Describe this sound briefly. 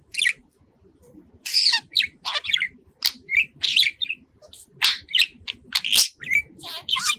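Blue budgerigar chirping and whistling: after a quiet start, a couple of short calls.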